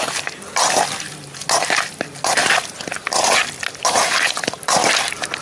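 A hand mixing marinated chicken pieces with sliced onion and green chillies in a steel pan: irregular wet, crunchy strokes of the food squishing and scraping against the metal, about two a second.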